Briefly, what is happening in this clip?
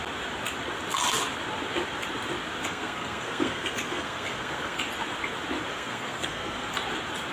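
A person eating.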